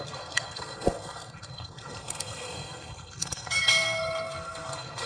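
A single bell-like ring just before four seconds in, several clear tones sounding together and fading away over about a second, over steady background noise.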